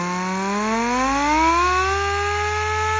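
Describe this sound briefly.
Jet JAT-730 5-inch pneumatic random orbital sander running free on compressed air. A faint hiss comes first.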